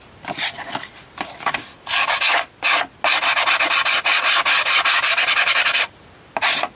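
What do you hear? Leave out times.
Fingernail file (emery board) rubbed in quick back-and-forth strokes along the cut edge of a paper book page, smoothing off the rough cut.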